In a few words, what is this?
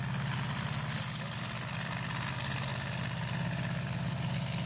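truck engine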